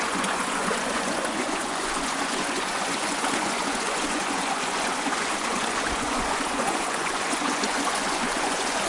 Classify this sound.
Soundscapes > Nature